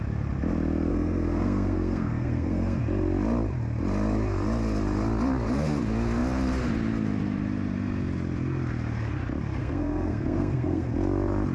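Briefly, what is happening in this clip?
KTM SX-F 250 four-stroke single-cylinder motocross engine revving up and down again and again as the rider accelerates, shifts and backs off, with knocks and rattles from the bike running over the rough dirt track.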